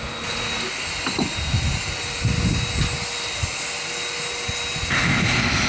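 Boatyard travel hoist's engine running steadily with a faint whine, grows louder about four and a half seconds in, with low rumbles of wind on the microphone in between.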